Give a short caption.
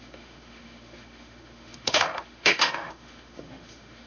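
Light metallic clicking as small bolts are worked out by hand from an exhaust cam phaser gear.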